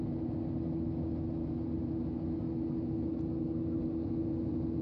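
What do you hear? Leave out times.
Airliner cabin noise in flight: a steady engine drone and rush of air, with two low steady hum tones running through it.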